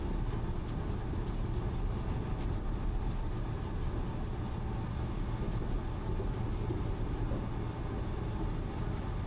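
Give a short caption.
Chiba Urban Monorail car in motion, heard from inside the cabin: a steady, loud rumble and rush from the suspended monorail's rubber-tyred running gear.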